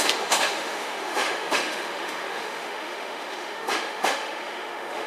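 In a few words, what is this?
train wheels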